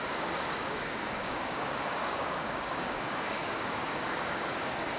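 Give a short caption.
Steady jet noise from a taxiing Boeing 787-9's Rolls-Royce Trent 1000 engines at idle, heard across the airfield as an even rush with a faint high whine.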